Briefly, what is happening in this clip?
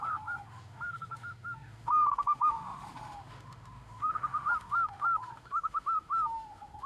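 Zebra doves (perkutut) singing.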